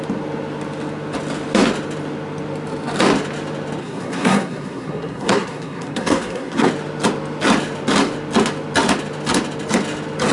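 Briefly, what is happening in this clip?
Kitchen knife chopping a block of curry roux on a plastic cutting board.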